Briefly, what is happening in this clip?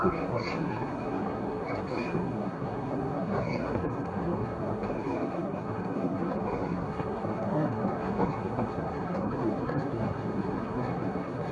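Narrow-gauge railway carriage rolling along the track, heard from inside the carriage.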